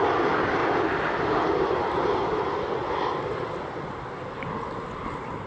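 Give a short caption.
Virgin Australia Boeing 737-800 on final approach with gear down, its CFM56-7B jet engines whining and rumbling as it flies past.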